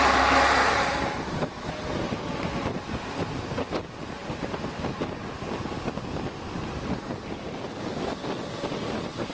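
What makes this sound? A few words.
diesel locomotive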